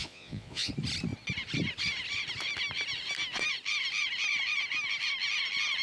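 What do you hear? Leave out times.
A flock of birds calling.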